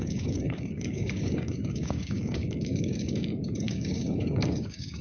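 Low rumbling and rattling noise from riding a bicycle over asphalt, with wind buffeting the microphone; it dips briefly near the end.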